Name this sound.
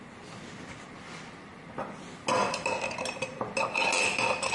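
cutlery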